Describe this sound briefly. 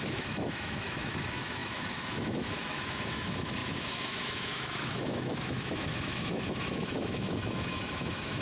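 A vehicle engine running steadily while travelling along a road, with wind buffeting the microphone in irregular gusts.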